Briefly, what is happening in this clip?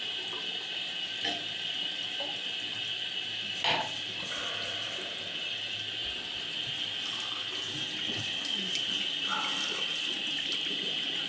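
Bathroom sink tap running steadily into the basin, growing a little louder over time.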